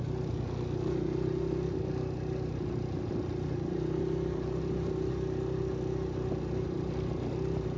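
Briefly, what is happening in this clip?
A 250cc Lida ATV engine running while the quad is ridden, a steady drone.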